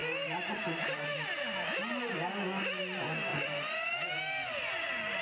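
Several radio-controlled touring cars racing, their motor notes overlapping and rising and falling in pitch as they accelerate and slow for the corners.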